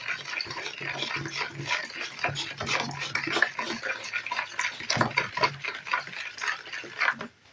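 A spoon stirring salt into pickling liquid in a plastic bowl, with quick, irregular clicks and scrapes against the bowl. The stirring stops near the end.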